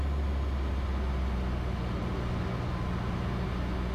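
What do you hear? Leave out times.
Cessna 172's piston engine and propeller droning steadily in the cabin on landing approach. The low hum shifts in pitch a few times as the engine speed changes.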